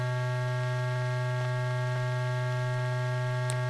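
Steady low electrical hum with several faint steady higher tones above it, and a faint click near the end.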